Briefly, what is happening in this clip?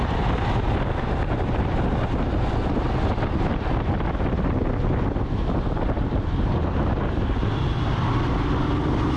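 Motorcycle being ridden, its engine running under heavy wind noise on the microphone.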